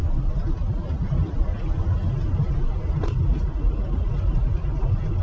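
Truck driving along a road: steady low rumble of engine and tyre noise, with a faint click a little before three and a half seconds in.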